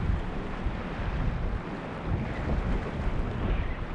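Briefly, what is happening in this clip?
Wind buffeting the microphone over the steady rush of waves and surf at an ocean inlet.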